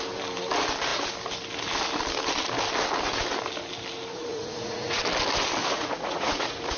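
Bissell upright vacuum running with a steady motor whine over carpet while it sucks up pennies, which clatter and rattle through it as many quick clicks.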